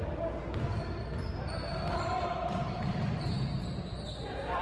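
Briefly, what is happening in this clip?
A live basketball game in a large gym: the ball bouncing on the hardwood court, sneakers squeaking, and indistinct calls and chatter from players and spectators, all echoing in the hall.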